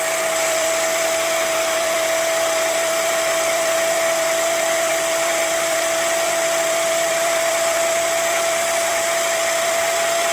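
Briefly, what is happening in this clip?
Dormac FMB-250 internal grinder running under power, its chuck turning.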